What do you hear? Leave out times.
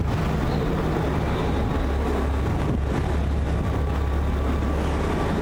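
RNLI lifeboat's diesel engines running with a steady low drone, under a wash of sea and wind noise.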